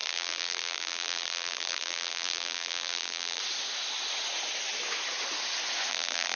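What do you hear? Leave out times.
Mountain stream water rushing over rocks.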